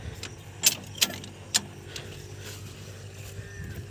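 A few sharp clicks and knocks, about three in the first two seconds, as the tractor's controls are handled with the engine not yet running, over a faint steady hum.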